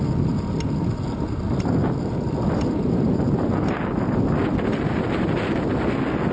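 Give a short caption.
Wind rushing over a handlebar-mounted GoPro camera on a moving road bicycle, mixed with tyre rumble on asphalt.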